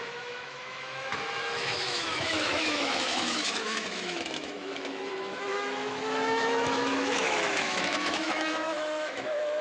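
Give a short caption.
Several open-wheel single-seater racing cars lapping at speed, high-revving engines overlapping, each climbing and dropping in pitch through gear changes and as it passes.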